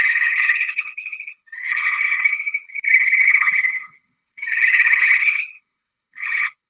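Gray treefrog calling: a series of trills near 2 kHz, each about a second long with short gaps between, five of them plus a brief one near the end.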